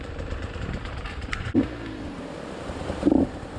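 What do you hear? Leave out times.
Dirt bike engine on single-track trail, the throttle blipped on and off in short bursts with quieter stretches of low running between.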